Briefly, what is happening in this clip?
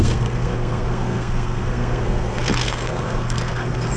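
Steady low hum of a running motor with a constant tone, with scattered clicks and knocks.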